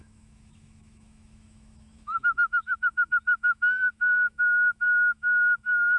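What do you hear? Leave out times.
A person whistling to call cattle: a fast run of short chirped notes.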